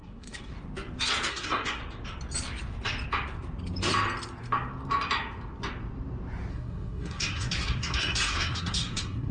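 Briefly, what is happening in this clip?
A steady low engine hum from the truck.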